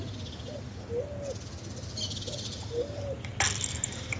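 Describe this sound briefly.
Baitcasting reel's drag buzzing and clicking in several short bursts as a hooked fish pulls line off the spool.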